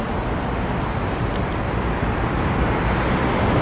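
A steady, loud rushing rumble of outdoor noise that grows slowly louder.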